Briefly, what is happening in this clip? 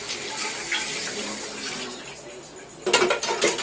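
Kitchen sink tap running while dishes are washed.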